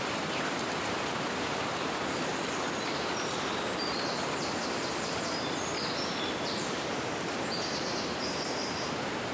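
Wind blowing through forest trees: a steady rustling hiss of moving leaves and branches. Faint high-pitched chirps come and go in the background from about two and a half seconds in.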